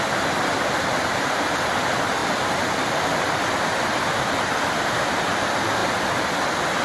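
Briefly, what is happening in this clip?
Rain-swollen forest creek rushing and splashing steadily down a rocky cascade.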